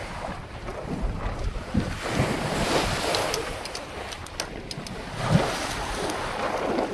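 Wind buffeting the microphone over the wash of sea water along the hull of a sailing yacht under way, swelling to a louder surge about three seconds in.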